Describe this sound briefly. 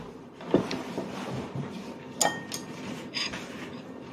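A child's small metal fork knocking and scraping against a plate in a few scattered clicks and knocks.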